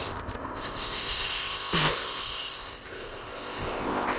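Spinning reel's drag buzzing steadily as a big fish strips line off against a tight drag.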